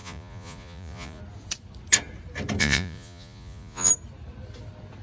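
A handful of sharp metallic clinks and clicks from a steel combination wrench against the rear shock absorber's mounting bolt and nut, one clink ringing briefly, with handling rustle in between.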